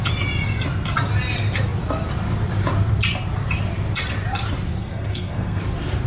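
Eating a mandarin orange: scattered wet smacks and clicks of chewing and of fingers pulling segments apart, the sharpest about three, four and five seconds in, over a low steady hum.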